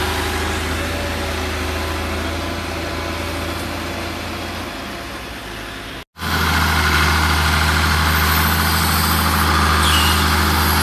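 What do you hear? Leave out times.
Massey Ferguson tractor's diesel engine running steadily as it pulls a loaded sand trolley. After a cut, a Hitachi wheeled excavator's diesel engine running as it digs and dumps sand into the trolley.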